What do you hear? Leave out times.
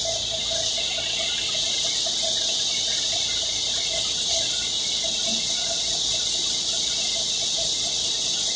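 Steady running noise inside a city bus: a high, even hiss with a wavering mid-pitched whine under it.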